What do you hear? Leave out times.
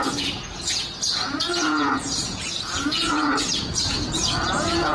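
Small birds chirping.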